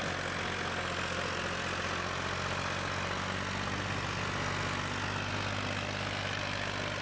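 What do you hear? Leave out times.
Farm tractor's diesel engine running steadily while hauling a loaded trolley of sand, the front wheels lifting under the load.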